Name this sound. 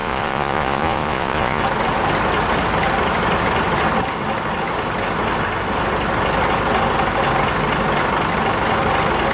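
diesel railcar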